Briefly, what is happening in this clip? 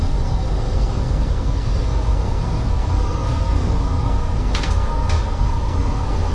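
MRT Line 3 train running on its track as it pulls into a station, heard from inside the car: a steady heavy rumble with a faint whine.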